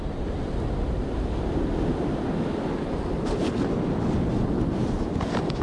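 Ocean surf breaking and washing against a rock ledge: a steady rushing wash, with wind buffeting the microphone.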